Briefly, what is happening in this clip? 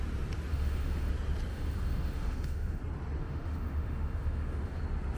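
City street traffic: a steady rumble of passing vehicles.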